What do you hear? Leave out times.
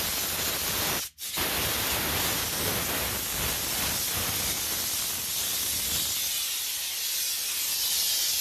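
Compressed-air blowgun on a shop air hose blasting with a loud, steady hiss. It cuts off abruptly several times as the trigger is let go.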